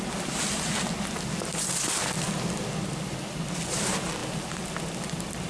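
Undergrowth leaves rustling in several short bursts, loudest about one and a half seconds in, with a few sharp clicks, as someone moves among bramble plants. A low steady hum runs underneath.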